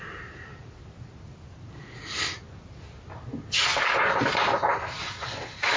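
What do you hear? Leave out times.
A sheet of A4 printer paper rustling and crackling as it is lifted and folded in half.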